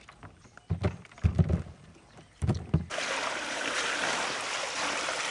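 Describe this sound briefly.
Dull thuds and sloshes as wet green coconuts are lifted from a basin of soapy water and set down in a woven basket.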